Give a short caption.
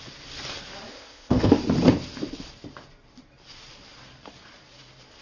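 Thin black plastic bags rustling as hands shift and lift them inside a cardboard box.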